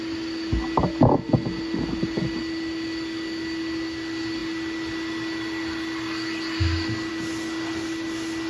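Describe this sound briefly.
Shop dust extractor running steadily with a constant hum, drawing air through the hose of a vacuum hand sanding block.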